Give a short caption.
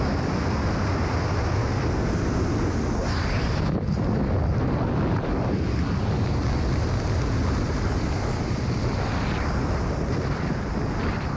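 Loud, steady wind noise rushing over the camera microphone, caused by the airflow of a skydiver descending under a parachute canopy.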